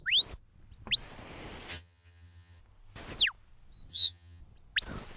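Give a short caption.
Sheepdog handler's shepherd's whistle sounding commands to a working border collie bringing sheep in on the fetch.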